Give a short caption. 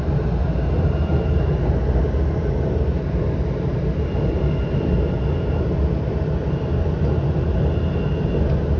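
New MBTA Red Line subway car running through the tunnel, heard from inside: a steady low rumble of wheels on rail.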